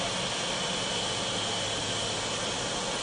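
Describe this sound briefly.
A Boeing 777-200ER's twin jet engines run at low taxi thrust as the airliner taxis in to its stand. The sound is a steady, loud rush with a high whine on top.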